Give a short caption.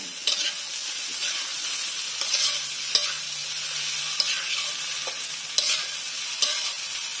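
Tofu sisig frying in a pan, sizzling steadily with the oyster sauce and soy sauce just added.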